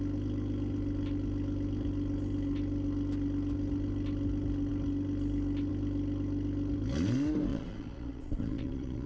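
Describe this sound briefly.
Toyota GR Supra's turbocharged inline-six exhaust, through a catted aftermarket downpipe and the stock exhaust with its valve closed: the engine comes in with a brief flare of revs, settles into a steady idle.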